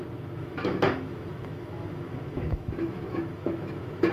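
Wooden spatula scraping and knocking against the inside of a metal pressure cooker while stirring thick masala gravy, with two louder scrapes about a second in and near the end.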